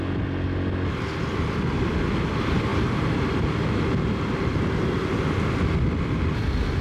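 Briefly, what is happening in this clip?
Loud, steady motor-vehicle noise with no breaks.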